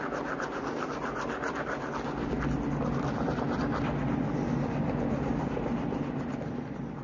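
Manual toothbrush scrubbing teeth in quick back-and-forth strokes, bristles rasping steadily, fading away near the end.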